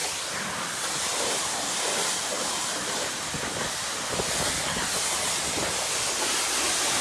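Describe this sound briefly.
High-pressure washer wand spraying at a self-service car wash: a steady, loud hiss of water jetting onto the car.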